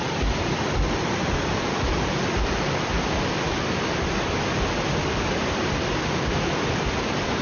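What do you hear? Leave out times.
Waterfall rushing: a steady, even roar of falling water that does not change.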